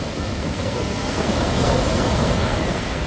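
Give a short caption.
Atlantic surf: waves breaking on the beach, with wind buffeting the phone's microphone.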